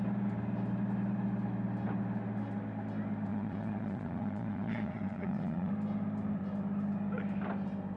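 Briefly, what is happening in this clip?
GMC CCKW 353 truck's straight-six petrol engine running as the truck moves slowly over rough ground.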